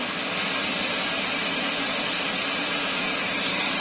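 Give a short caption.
Steady broadband test noise from a loudspeaker, an even hiss strongest in the treble, with small shifts in its colour now and then.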